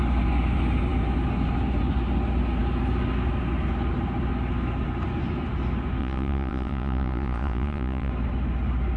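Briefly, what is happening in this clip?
Loram rail grinder train grinding the rail as it moves off.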